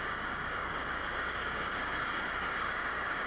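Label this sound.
river rapids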